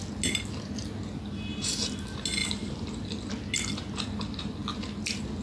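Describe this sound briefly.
Close-miked eating sounds: wet chewing and crunching of noodles and a cucumber slice, with a metal fork clicking and scraping against a ceramic plate now and then. A faint steady hum runs underneath.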